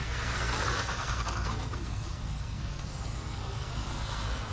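Radio-controlled cars running laps on an asphalt track, their motors giving a faint whine that rises and falls over a steady low rumble.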